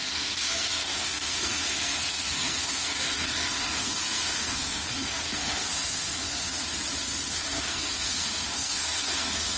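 Onion, tomato and spice masala sizzling in a large aluminium pot over a wood fire, a little water just added, stirred with a wooden spatula. The steady hiss swells twice as it is stirred, and two light knocks come near the end.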